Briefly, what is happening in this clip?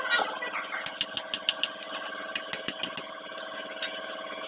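Sharp metal clicks and clinks of a spanner working a bolt on a truck's steering knuckle.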